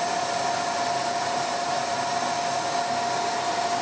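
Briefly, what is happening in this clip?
Miele S5781 canister vacuum cleaner running at full power with its hose choked off against a vacuum gauge: a steady motor whine over rushing air.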